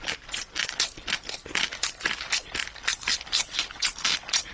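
Close-up chewing of a crisp laver (gim) wrap with rice and soy-marinated shrimp: a run of sharp crunches and crackles, about four to five a second.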